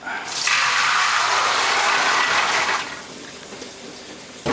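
Soaked marrowfat peas and their soaking water poured from an aluminium pot into a colander, the water rushing out and draining into a stainless steel sink for about two and a half seconds before dying away to a trickle. A single knock near the end.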